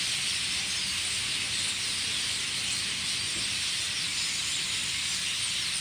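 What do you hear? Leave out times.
A large flock of birds chirping all at once in a tree at dusk, so many calls overlapping that they merge into a steady, high, hissing wall of chatter.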